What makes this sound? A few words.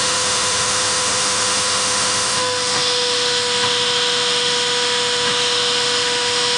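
vacuum cleaner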